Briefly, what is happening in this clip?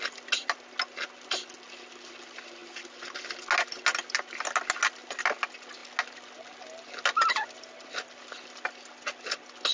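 Goat meat stew simmering and bubbling in a wide pot on a tabletop burner, with scattered sharp clicks and small pops over a faint steady hum.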